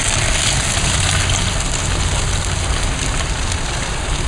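Honey garlic sauce sizzling as it is poured into a hot tin-foil tray of chicken drumsticks on a charcoal grill: a steady hiss with a few faint crackles over a low steady hum.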